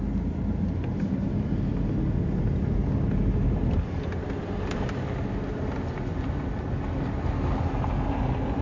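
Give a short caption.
Car driving on a gravel road, heard from inside the cabin: a steady rumble of engine and tyres.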